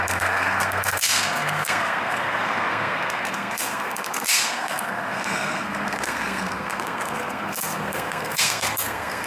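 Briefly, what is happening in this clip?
Kitchen scissors snipping through a giant isopod's legs and shell: a string of sharp, brief clicks at irregular intervals.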